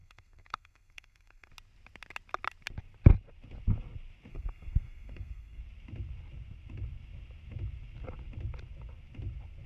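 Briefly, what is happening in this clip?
Heavy rain, with many irregular sharp drops splattering close to the microphone.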